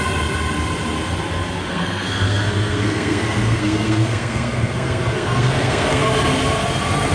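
Class 385 electric multiple unit running past close by: a steady rumble of wheels and carriages on the rails, with an electric whine whose pitch rises near the end.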